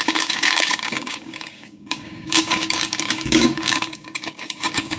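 Foil Lego minifigure blind-bag crinkling as it is handled and squeezed in the hands, a run of irregular quick crackles.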